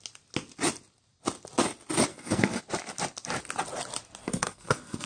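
A taped cardboard parcel box being opened: packing tape cut with scissors and torn away, with crinkling and crackling of tape and cardboard. A few separate snips and clicks come first, then dense crackling and tearing from about a second in.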